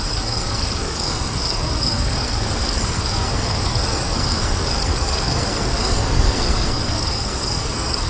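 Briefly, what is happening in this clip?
Crickets chirping in a steady, fast-pulsing chorus.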